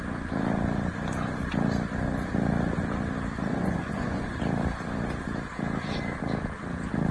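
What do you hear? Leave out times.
A grey kitten purring quietly.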